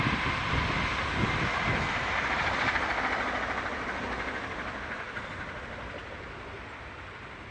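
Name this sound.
steam train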